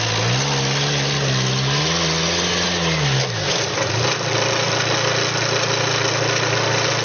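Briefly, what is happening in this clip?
Trial 4x4's engine revving up and down as the vehicle crawls over rocks and roots.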